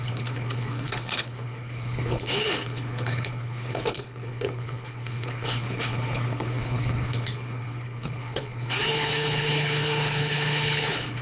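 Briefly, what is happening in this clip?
A small LEGO electric motor drives a worm gear and a large wheel that pushes a chain of plastic links, running with a steady hum and constant light plastic clicking.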